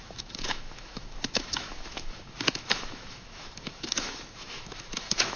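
Bushcraft knife carving hard pine wood: short, irregular scraping cuts, roughly two a second, as the blade bites into the wood.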